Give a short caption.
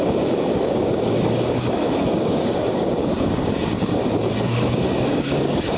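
Motorcycle riding at speed: steady wind rush over the microphone with the engine's low drone underneath, its pitch shifting a little now and then with the throttle.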